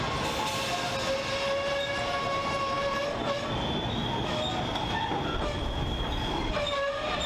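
Loaded NHFF coal hopper wagons rolling past on steel rails, with the wheels squealing in several thin, wavering high tones over a steady rumble. The sound cuts off suddenly near the end.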